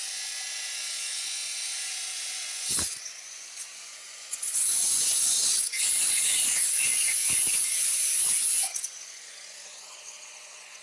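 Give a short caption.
Power tool cutting steel angle iron, loud and high-pitched, in long bursts with short breaks.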